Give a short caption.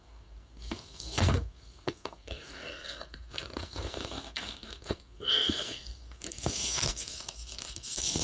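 Tissue paper rustling and crinkling as hands unfold it and push it aside in a cardboard box, in irregular handfuls, with a few sharper knocks and crackles from the box being handled.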